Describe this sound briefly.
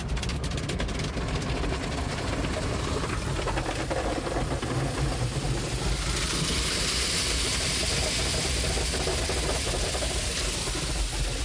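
PECO tunnel car wash heard from inside the car's cabin: a steady low rumble of the machinery and cloth wraps working over the car.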